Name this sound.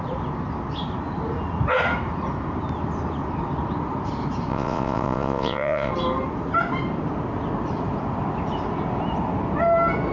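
animal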